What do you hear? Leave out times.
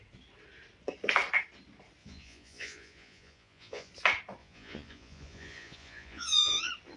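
Kittens mewing.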